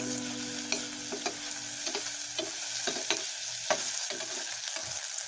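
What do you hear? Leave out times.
Chopped tomatoes, onions and garlic sizzling in a stainless steel pot while being stirred.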